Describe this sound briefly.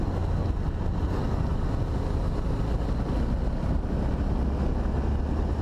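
Honda XRE300 single-cylinder four-stroke engine running steadily while riding, with heavy wind noise on the microphone.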